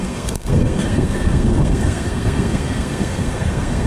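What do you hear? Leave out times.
Passenger train coach running on the rails, heard from its open doorway.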